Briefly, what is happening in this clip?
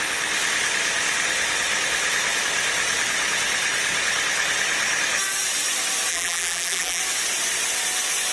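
Homemade band sawmill running steadily, its blade ripping lengthwise through a board of dry teak. The sound steps abruptly brighter and duller a few times.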